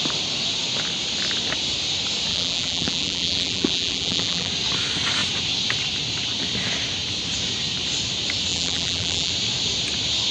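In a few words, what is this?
insects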